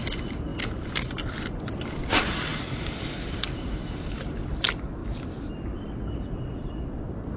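Wind rumbling on the microphone in strong gusts, with scattered light clicks and scrapes of gear being handled in a kayak and a whooshing swish about two and a half seconds in.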